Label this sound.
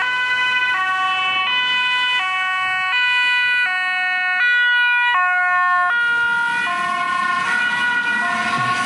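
ambulance siren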